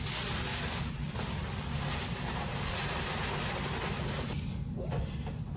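Tissue paper and a paper gift bag rustling and crinkling as they are handled, over a steady low hum. The rustling eases off about four and a half seconds in.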